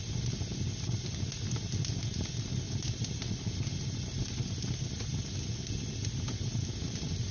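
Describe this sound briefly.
Damp firewood burning in a fireplace.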